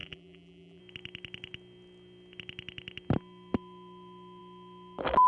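Telephone line recording: rotary dial pulses click in quick runs of several clicks each, then the line clunks and a faint steady tone comes through. After another clunk, near the end a loud steady tone comes on the line, the same tone as on the 9900 test numbers, put on the 780 party line to jam it.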